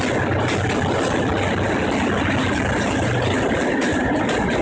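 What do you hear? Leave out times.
Passenger train running through a rock railway tunnel, heard from beside the carriage.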